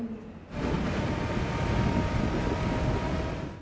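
Outdoor ambient noise, a steady rush with a faint high tone running through it. It starts about a second in and cuts off just before the end.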